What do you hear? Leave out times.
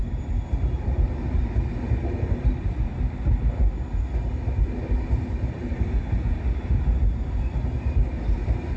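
PKP Intercity passenger coaches rolling past on departure: a steady, continuous rumble of wheels on rail.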